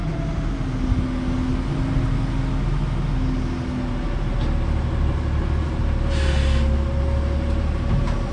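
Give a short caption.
Heavy lorry's diesel engine running, its pitch rising and falling several times as the revs change.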